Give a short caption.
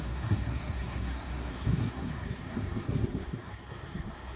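A large engine idling steadily, a low, even throb.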